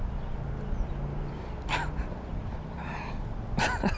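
Steady low rumble of wind and handling on a worn action-camera microphone, with a couple of short, breathy vocal sounds from the angler. The louder one comes near the end.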